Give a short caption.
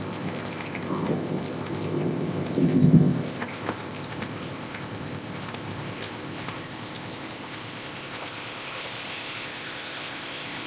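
Steady rain during a thunderstorm.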